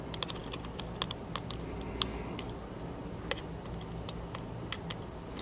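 Light, irregular clicks and ticks of a small precision Phillips screwdriver working the tiny screws out of the iPhone 5's metal connector cover plate.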